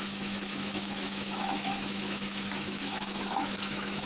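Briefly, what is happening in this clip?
Boiled chowmein noodles sizzling in hot oil in a nonstick kadai over high heat, tossed and stirred with a wooden spatula, with occasional light knocks of the spatula against the pan.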